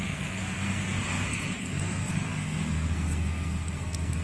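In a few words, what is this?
rumble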